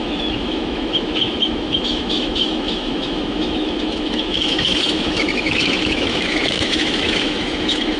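Small birds chirping with short, sharp calls, a few scattered at first and then a busier cluster of chips and chatter about four and a half to six and a half seconds in, over a steady high drone.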